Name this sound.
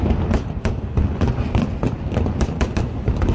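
fireworks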